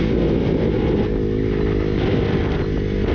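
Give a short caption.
KTM RC sport bike's single-cylinder engine running under way, its pitch rising and falling again and again as the rider speeds up, changes gear and slows in town traffic.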